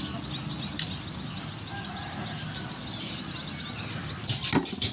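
A bird's rapid trill of short rising chirps, about six a second, over an outdoor background. Near the end come a few sharp cracks as garlic cloves are broken off the bulb on a wooden board.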